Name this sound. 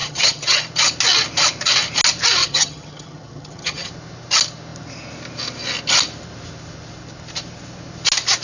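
sawing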